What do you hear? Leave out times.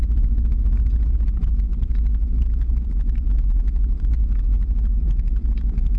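Motor vehicle driving slowly uphill: a steady low rumble of engine and road noise with a faint hum.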